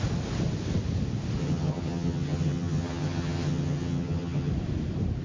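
Wind buffeting the microphone in a loud, uneven low rumble, with waves washing on the shore under it.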